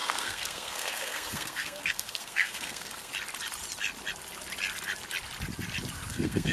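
Ducks quacking in many short, repeated calls, with a burst of loud low rumbling in the last two seconds.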